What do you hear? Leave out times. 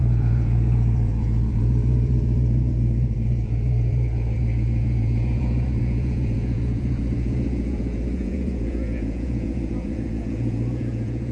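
A car engine idling close by.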